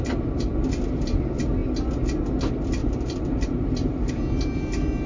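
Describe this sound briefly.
Tram in motion: a steady low rumble, with a few sharp clicks at irregular intervals.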